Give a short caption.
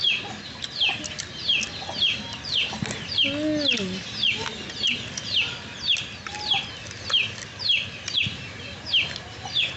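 Chicks peeping over and over.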